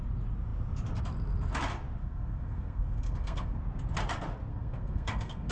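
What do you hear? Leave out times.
Metal extension ladder worked by a crew.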